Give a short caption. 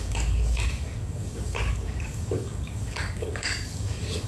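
Close-up chewing of a crisp pizza crust (a Pizza Hut Melts piece): scattered crunches and wet mouth clicks at irregular intervals.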